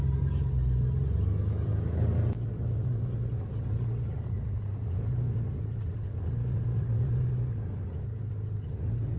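Side-by-side utility vehicle's engine running while it is driven, a steady low hum that eases a little about two and a half seconds in.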